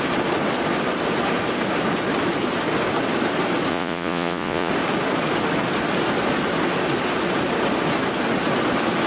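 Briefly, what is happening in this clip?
Steady rain: an even hiss of falling rain with scattered drop patter.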